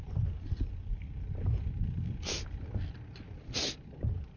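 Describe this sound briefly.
Low rumble and soft knocks from a small fishing boat on choppy water.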